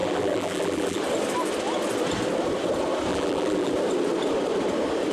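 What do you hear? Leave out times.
Miniature railway train, hauled by a miniature BR class 31 locomotive, running along the track, heard from a passenger car riding behind it: a steady, loud running noise of wheels on rail.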